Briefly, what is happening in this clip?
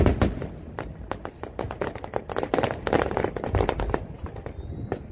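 Aerial fireworks shells bursting in a display.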